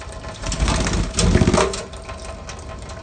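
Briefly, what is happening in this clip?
Kitchen tap running steadily into a stainless steel sink, water spattering on the metal.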